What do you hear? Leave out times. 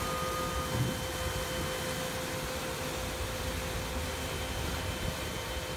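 Snow melter running steadily: a loud, even rushing noise with a constant hum over it.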